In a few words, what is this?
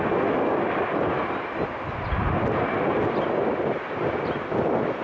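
jet airliner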